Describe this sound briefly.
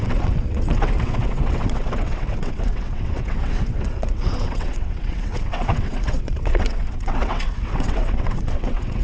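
Enduro mountain bike running fast downhill over dirt and rocky trail: continuous rattling and irregular knocks of the frame, chain and suspension over bumps, with tyre noise on the dirt. Heavy wind buffeting on the onboard camera's microphone.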